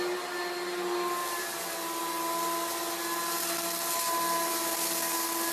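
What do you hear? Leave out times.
Oreck XL Pro Plus upright vacuum cleaner running steadily over carpet strewn with sand and debris: a constant motor whine under a rushing hiss that swells and fades several times as it is pushed along.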